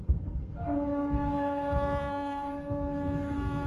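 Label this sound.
train horn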